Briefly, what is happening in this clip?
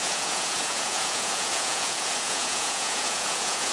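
Hail and heavy rain pelting the ground in a hailstorm: a steady, even hiss with no single impacts standing out.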